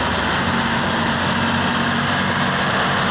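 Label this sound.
truck engine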